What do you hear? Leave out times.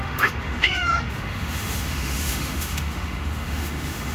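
A hungry stray cat meowing for food.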